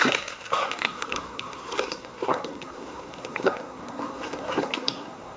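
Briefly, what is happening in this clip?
A person gulping a dark iced drink from a large glass jug.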